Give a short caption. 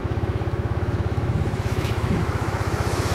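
Steady engine hum of nearby traffic.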